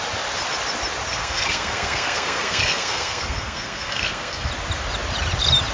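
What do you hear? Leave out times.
A flock of shorebirds and seabirds (terns and gulls) calling, with many short high calls and quick runs of peeps, over the wash of small surf.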